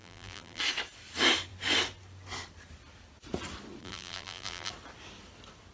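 Soft rustling of hands rubbing together and jacket fabric moving: four short brushes about half a second apart, then a longer stretch of quieter rustle as the arms fold.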